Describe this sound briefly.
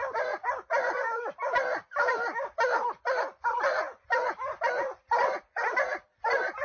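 Walker coonhounds barking treed at the foot of a tree holding a raccoon.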